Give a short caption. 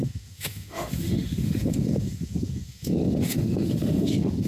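Hands of plantains being broken and cut off a bunch on the ground: scattered sharp snaps and clicks with rustling of banana leaves.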